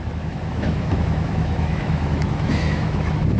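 A vehicle engine idling with a steady low hum, which grows suddenly louder about three seconds in.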